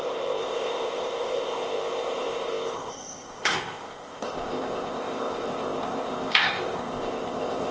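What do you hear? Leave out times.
Nargesa electric tube bender running under power as it bends a 1-inch steel tube, a steady mechanical hum with a whine.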